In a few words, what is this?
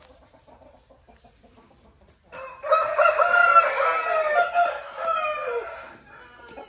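rooster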